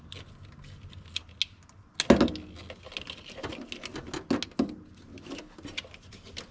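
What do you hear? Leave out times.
A wiring harness in plastic split loom and its plastic connectors being handled: a run of light clicks and rattles.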